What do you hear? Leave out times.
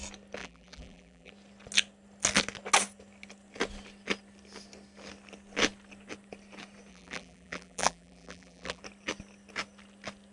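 Close-miked chewing of crispy-coated fried chicken: irregular crunches and mouth smacks.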